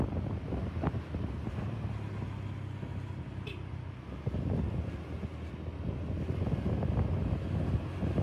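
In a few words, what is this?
wind noise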